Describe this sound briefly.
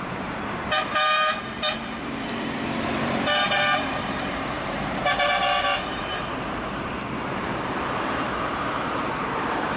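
Heavy trucks passing on a highway, diesel engines and tyres making a steady rumble and hiss.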